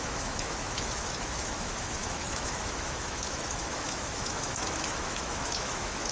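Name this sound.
rain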